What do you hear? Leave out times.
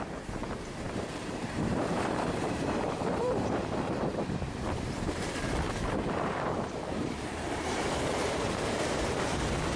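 A CN freight train passes at speed.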